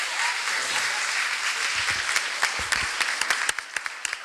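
An audience applauding. Dense clapping for about three seconds thins out into scattered single claps near the end.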